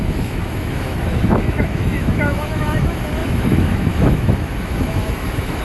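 Steady low rumble of engine noise on an airport apron, with a few brief faint voices in the distance.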